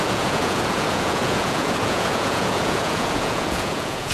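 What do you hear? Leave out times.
Steady rushing noise of a waterfall.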